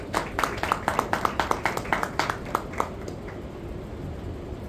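Light, scattered clapping from a small audience, several claps a second, dying away about two and a half seconds in and leaving faint room noise.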